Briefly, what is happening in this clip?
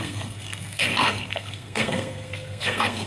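Metal ladle stirring broth in a metal wok, scraping and clinking against the pan in irregular strokes.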